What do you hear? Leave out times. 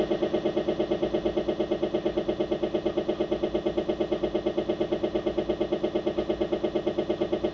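Helicopter rotor and engine sound.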